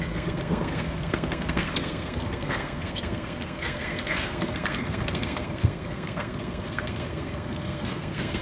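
Dogs moving about: scattered light clicks and taps from three-week-old puppies shuffling in a wire playpen, with faint room noise.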